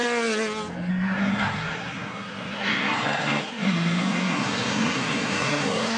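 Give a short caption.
Race car engine accelerating hard through the gears, its pitch climbing and dropping back at each upshift.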